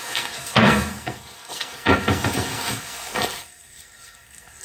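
Two loud thumps about a second apart, each dying away quickly, followed by a lighter knock.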